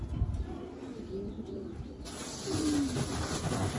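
Domestic pigeons cooing in their cages; a little past halfway a garden-hose spray nozzle opens and a steady hiss of spraying water starts suddenly and takes over.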